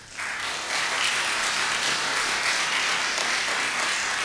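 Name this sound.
applause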